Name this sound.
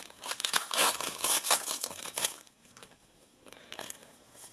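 card pack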